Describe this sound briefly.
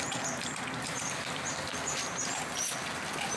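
A Rottweiler chewing on a lamb rib bone.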